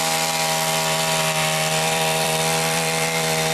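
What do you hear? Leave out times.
Small two-stroke engine of a walk-behind power brush sweeper running at high revs while its brushes sweep snow.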